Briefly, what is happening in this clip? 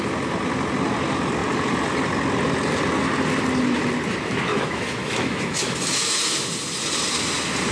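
Diesel engine of a JCB backhoe loader running steadily as it carries a loaded front bucket.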